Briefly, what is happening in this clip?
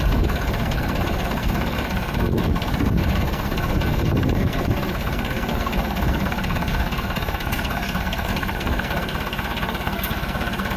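Massey Ferguson 275 tractor's diesel engine running as the tractor is driven out.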